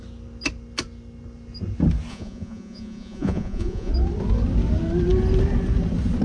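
Electric drive motor of a Saab 900 electric conversion whining as the car pulls away: the whine rises in pitch for about two seconds, then eases back down, over a steady hum from the running pumps. Two sharp clicks near the start as the drive selector button is pressed, a thump, and a loud click near the end.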